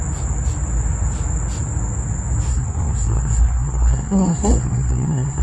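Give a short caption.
Crickets trilling steadily on one high note, with a low rumble underneath. Short hissing puffs from a small pump-spray bottle of fart spray come again and again.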